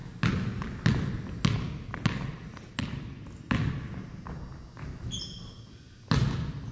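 Basketball dribbled hard on a hardwood gym floor: about seven bounces at a little under two a second as it is pushed up the court. Then a brief high sneaker squeak, and a louder bang near the end as the lay-up hits the backboard.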